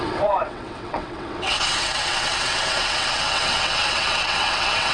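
Moving diesel freight train heard from the locomotive: a short squeak and a knock, then a steady loud hiss that starts abruptly a little under two seconds in.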